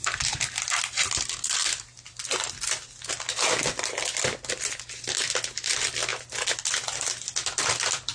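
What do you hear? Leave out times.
A pack of 1992 Fleer Ultra Series 2 baseball cards being torn open.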